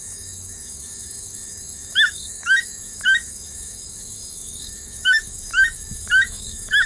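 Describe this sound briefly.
Tropical forest ambience.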